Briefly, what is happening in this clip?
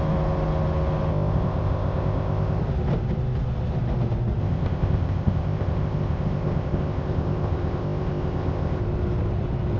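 Mercury 3.0-litre EFI V6 two-stroke outboard running at high speed, holding a steady pitch.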